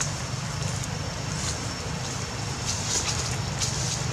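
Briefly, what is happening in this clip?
Steady low outdoor rumble with scattered light clicks and rustles of dry grass and leaf litter as infant macaques handle a dry grass stalk.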